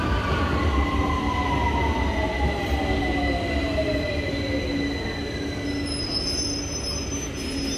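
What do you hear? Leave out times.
London Underground Victoria line 2009 Stock train running into the platform and braking to a stop, its motor whine falling steadily in pitch over the rumble and squeal of the wheels.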